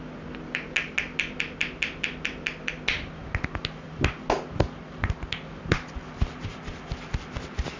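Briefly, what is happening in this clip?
Hair cracking during a head massage: tufts of scalp hair pulled taut and snapped between the fingers, making sharp cracks.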